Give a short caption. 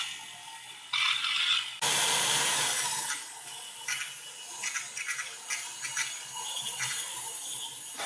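Small pen-style rotary tool running with a ball burr grinding against the lighter's flint-wheel rivet.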